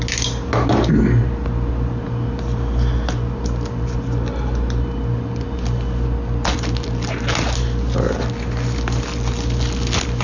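Clear plastic shrink wrap being slit and peeled off a steel Blu-ray case. A few sharp clicks and scratches come about half a second in, then dense crinkling and tearing of the wrap from a little past the middle, over a steady low electrical hum.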